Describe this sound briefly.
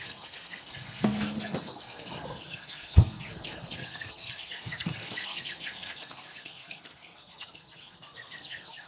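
A knife blade knocks on a wooden chopping board as a spiny eel is cut into chunks.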